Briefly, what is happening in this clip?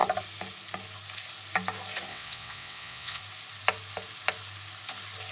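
Spatula stirring and scraping a sautéed chili sauce frying in oil in a pan, with frequent irregular sharp clacks against the pan over a low sizzle and a steady low hum.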